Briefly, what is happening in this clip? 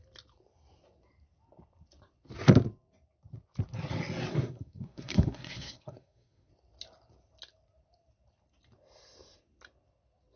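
A person chewing and eating fish curry with rice by hand: mouth sounds and crunching come in scattered bursts with quiet gaps between.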